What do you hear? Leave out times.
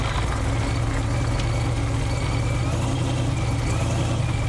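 Supercharged 427 ci LS V8 with a 4.5 L Whipple supercharger, heard in the Chevy Vega on the road: a loud, steady engine drone.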